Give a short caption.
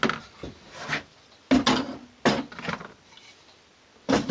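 Steel hand tools and a wooden block being picked up and set down on a wooden workbench: a string of short clunks and knocks in small clusters, with quiet gaps between them.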